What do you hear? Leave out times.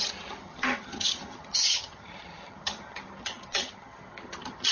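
Hand socket ratchet clicking in short irregular runs, with light metallic clicks and rubs, as the motorcycle's front fuel-tank mounting bolts are undone and backed out.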